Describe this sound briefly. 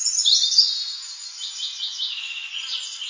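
Songbirds singing.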